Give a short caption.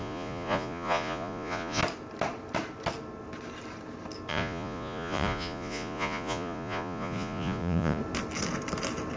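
Irregular sharp clicks and taps of a screwdriver and small plastic and metal parts being handled as a Dell Mini 910 netbook is taken apart. There are about ten distinct clicks.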